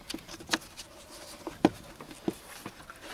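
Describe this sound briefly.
Plastic air filter housing of a Toyota Yaris being handled and refitted by hand: rustling and scraping of plastic parts with many irregular clicks and knocks, and a few sharper isolated clicks later on.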